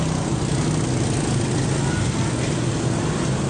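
Several small motorbike and scooter engines idling and pulling away in street traffic, a steady low hum.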